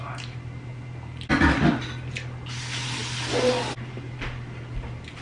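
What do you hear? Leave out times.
Close-miked eating sounds of a person chewing and biting into sauced chicken wings and tenders, with small wet clicks and smacks, over a steady low hum.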